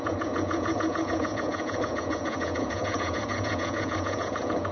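Holbrook C8 metal lathe running and taking a light finishing cut, with a fast, even ticking over its steady running sound. It is making weird noises, which the operator meets with more oil.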